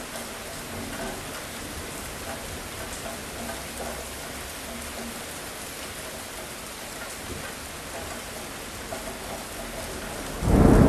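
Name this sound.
thunderstorm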